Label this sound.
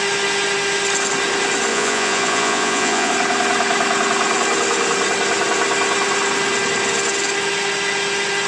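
lathe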